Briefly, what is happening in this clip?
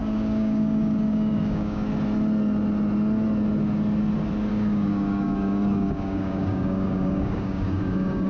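Polaris Pro RMK 800 snowmobile's two-stroke twin engine running under way.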